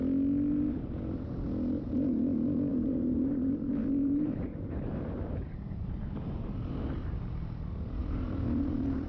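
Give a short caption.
Husqvarna dirt bike engine heard from the rider's helmet, its note surging under throttle and easing off again and again, with short lulls between the surges, over a constant rush of wind and trail noise.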